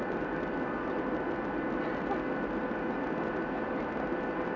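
Cabin noise inside a Boeing 737-800 descending on approach to landing: a steady rush of airflow and CFM56 turbofan engines, with a steady whine over it.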